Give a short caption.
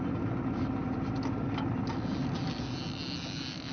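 Boat motor running steadily at low speed.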